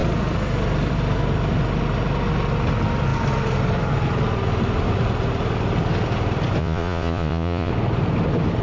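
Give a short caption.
Miniature ride-on railway train running along its track with riders aboard: a steady low rumble of the train and wheels on the rails.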